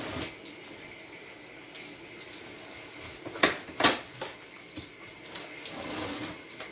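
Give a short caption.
A large cardboard box being opened: a knife slitting the packing tape and the flaps pulled back, with scattered sharp clicks, scrapes and rustles of cardboard.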